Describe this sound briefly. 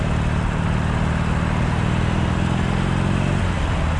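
Harley-Davidson Sportster SuperLow 883's air-cooled V-twin running through its stock exhaust while being ridden, over a steady rush of wind and road noise.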